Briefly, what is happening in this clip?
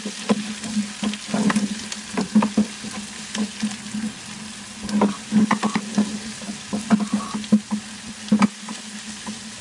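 Wooden spoon stirring and scraping chopped onion being sautéed in a nonstick frying pan: irregular soft scrapes and knocks over a faint sizzle.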